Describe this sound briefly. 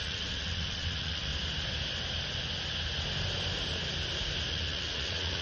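Steady hum of an agricultural spray drone's rotors as it flies and sprays over the crop at a distance.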